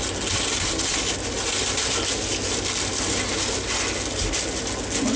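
Disposable plastic food-prep glove crinkling, with soft pats and scuffs, as a pork chop is pressed and turned in flour on a ceramic plate: a faint, light rustle with small ticks.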